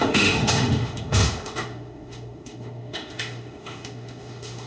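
Kitchen utensils knocking on a cutting board while limes are juiced: two sharp knocks about a second apart, then quieter clicks as a handheld lime squeezer is worked, over a faint low hum.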